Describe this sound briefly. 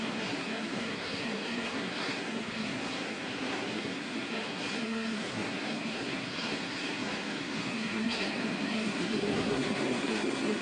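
Freight train passing.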